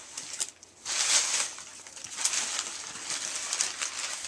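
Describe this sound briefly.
Hands opening a cardboard shipping box and digging through its packing.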